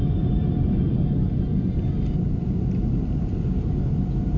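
Steady, loud low rumble of a Boeing 737 airliner's engines and airframe heard from inside the passenger cabin, with a faint steady whine above it.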